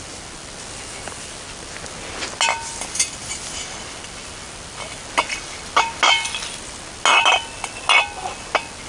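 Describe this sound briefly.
Glass bottles clinking against each other as they are handled and gathered up.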